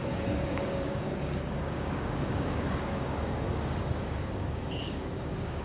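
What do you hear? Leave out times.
A truck's diesel engine idling with a steady low rumble.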